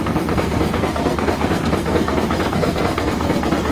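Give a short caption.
Bolinders vertical frame saw running and sawing through a log, its blade frame stroking up and down with a steady, fast, rhythmic clatter.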